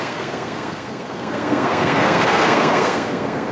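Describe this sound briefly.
Ocean surf.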